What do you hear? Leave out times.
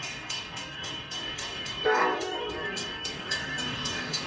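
Amtrak train horn sounding a long blast.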